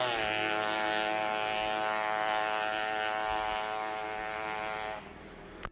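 Motorcycle engine running as the bike rides along. Its pitch drops as it eases off early on, then holds steady before dying down near the end. A sharp click then cuts the sound off.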